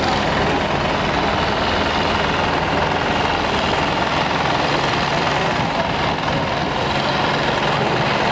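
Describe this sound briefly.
Heavy diesel engines of a multi-axle superload transporter running steadily as the rig rolls slowly past, a dense rumble.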